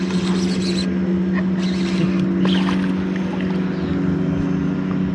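Boat motor running steadily at low speed, a constant even hum, with a few short bursts of high hiss coming and going over it.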